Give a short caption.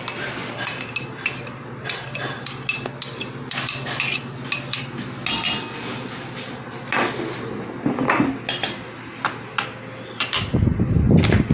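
A metal spoon scraping and tapping against a plate and a stainless steel bowl, with repeated sharp clinks as food is scraped off into the bowl.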